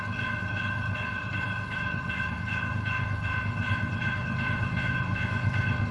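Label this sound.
crossing bell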